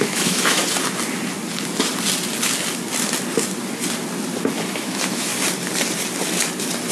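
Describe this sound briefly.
Disposable diaper crinkling and rustling as it is handled, with a scattering of sharp clicks and taps over a steady low background hum.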